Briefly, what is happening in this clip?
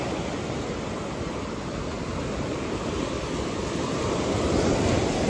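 Ocean surf breaking and washing up a sandy beach.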